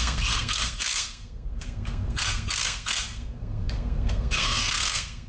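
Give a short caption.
Cordless quarter-inch impact driver running in the main bearing cap stretch bolts of an LS engine block in several short bursts, rattling briefly as each bolt is snugged down rather than torqued.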